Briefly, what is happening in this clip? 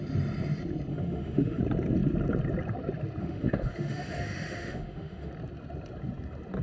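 A scuba diver breathing through a regulator underwater.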